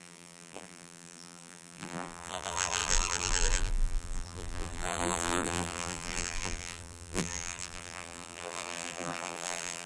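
Kayak being paddled: paddle strokes splashing and sloshing in the water, with a low rumble. It starts about two seconds in after a quiet start, is loudest in the middle and then eases off.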